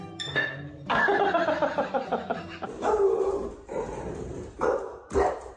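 A dog vocalizing: a long, wavering, drawn-out cry starting about a second in, a shorter one after it, then two short sharp calls near the end.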